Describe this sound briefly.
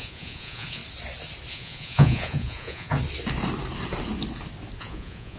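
Goats feeding at a wooden hay trough: rustling and tugging of hay with scattered sharp knocks.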